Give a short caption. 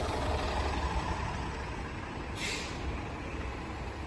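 TTC city bus driving past and pulling away on a wet street.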